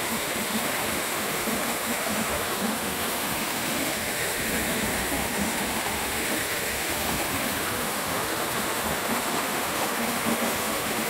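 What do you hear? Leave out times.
Shallow rocky stream running steadily over stones, a continuous even rush of water.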